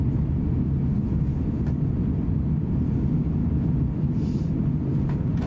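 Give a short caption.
Cabin noise of an Airbus A350-900 taxiing: a steady low rumble from its Rolls-Royce Trent XWB engines at taxi power, with a faint steady hum. A few light clicks or knocks come and go.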